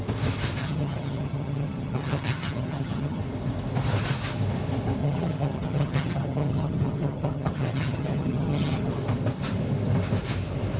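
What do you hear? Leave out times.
Passenger train running along the track: a steady low rumble.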